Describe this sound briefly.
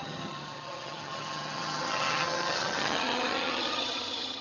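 Align T-Rex 600E Pro electric RC helicopter in flight, its rotors and motor giving a steady whine whose pitch and loudness sweep up and down as it passes.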